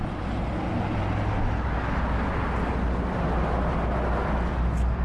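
Steady city street ambience: road traffic noise with a low rumble, and a short, high click about four and a half seconds in.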